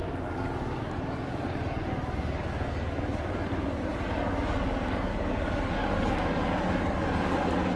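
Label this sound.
engine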